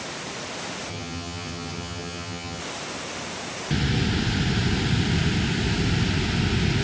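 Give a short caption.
Steady rushing of a waterfall.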